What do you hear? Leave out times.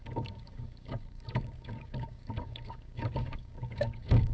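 Choppy water slapping and splashing against the bow of a plastic sit-on-top kayak as it is paddled, in constant irregular splashes, with wind rumbling on the microphone.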